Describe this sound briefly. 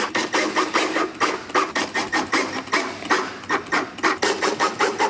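Compact cordless drill driver driving small screws to fasten plastic cable clips into a wooden board, heard as a rapid, even run of clicks and rattles.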